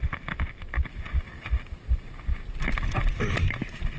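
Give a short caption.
Irregular knocks, clicks and rustles of handling and movement picked up by a body-worn camera as an angler walks and handles a freshly caught rainbow trout, over a low rumble of wind on the microphone.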